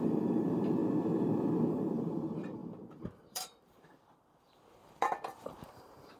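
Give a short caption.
Propane melting furnace burner running loud and steady while it melts bronze.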